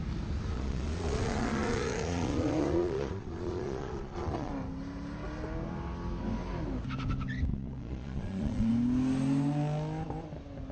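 A car's engine revving hard as the car pulls away and accelerates through the gears: the pitch climbs, drops at each shift and climbs again, three or four times.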